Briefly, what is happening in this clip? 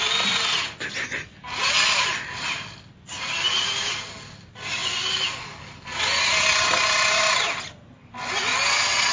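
The small electric drive motor of a cardboard RC toy truck whining in about six short bursts as it is driven in spurts, the pitch rising as it speeds up and falling as it stops each time.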